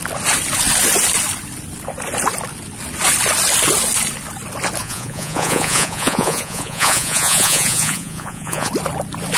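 Muddy shallow water swishing and sloshing as someone wades through it, in surges every second or two.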